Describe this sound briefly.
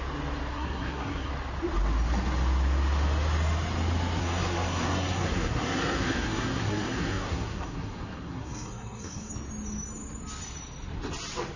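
Diesel engine of a 1996 Volvo WX64 garbage truck held at steady high revs.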